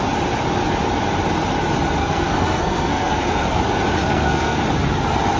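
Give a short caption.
Tractor-mounted forestry mulcher working: the engine runs steadily under load, with a constant whine above the engine noise.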